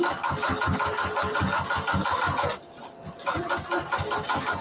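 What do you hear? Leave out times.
Juki sewing machine stitching fast in two runs with a short stop between them, the needle's rapid even clatter driven by a hard-pressed foot pedal.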